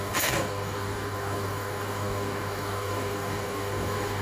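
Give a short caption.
Steady electrical hum.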